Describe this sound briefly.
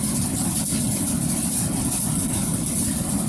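Steady low background rumble with a constant high hiss and scattered faint ticks.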